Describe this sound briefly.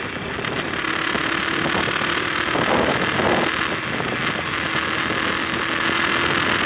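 Motorcycle engine running while riding, with wind and road noise over the microphone.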